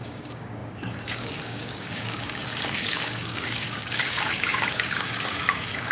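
Tap water running into a sink, with splashing as a face is rinsed under it, starting about a second in.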